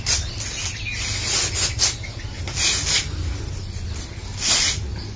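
A metal spoon scraping and rubbing over a ceramic plate and bowls while scooping powdered spices, in short scrapes about a second apart.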